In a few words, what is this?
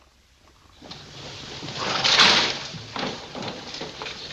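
horse hooves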